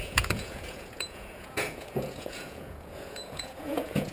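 Footsteps and the clink and rattle of carried gear, with a few sharp clicks and knocks, several together about half a second in and one more near two seconds.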